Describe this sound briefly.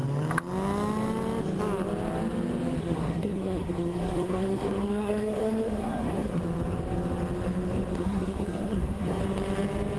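Locost club race car's engine heard onboard, held steady on the starting grid.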